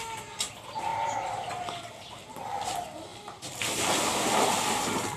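Water poured out of a bucket, splashing as a rush of about a second and a half that starts about three and a half seconds in. Before it come three faint, drawn-out wavering calls.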